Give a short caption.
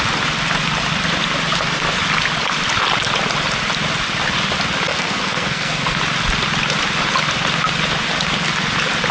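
Shallow muddy water splashing and sloshing as a person wades and rummages through it by hand among water plants: a few scattered splashes over a steady watery hiss.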